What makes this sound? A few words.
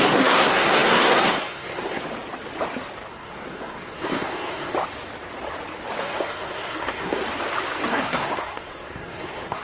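water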